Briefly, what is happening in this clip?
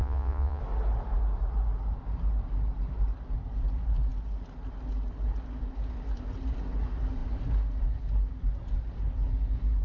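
Steady heavy low rumble of wind and road noise on a moving, vehicle-mounted action camera.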